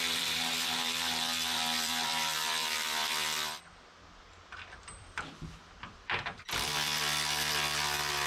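Ryobi cordless power ratchet running at a steady pitch twice, for about four seconds and then about three, as it drives bolts into a timber beam. Between the two runs come small clicks and knocks of a bolt being set by hand.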